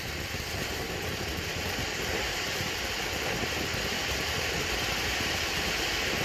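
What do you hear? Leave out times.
Phantom Fireworks Iron Eagle ground fountain firework spraying sparks with a steady, loud hiss.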